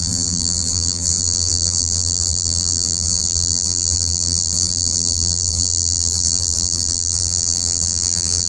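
A steady, high-pitched chorus of insects in the park's trees, with a low rumble underneath.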